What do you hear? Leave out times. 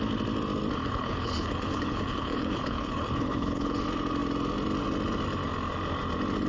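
300cc two-stroke enduro dirt bike engine running at low trail speed, the throttle opening and closing.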